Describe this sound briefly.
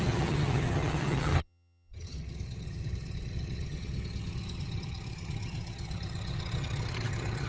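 Diesel engine of a Case backhoe loader running as it drives, loud and steady from inside the cab.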